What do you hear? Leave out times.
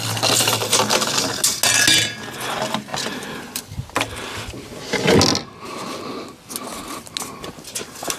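Handling noise.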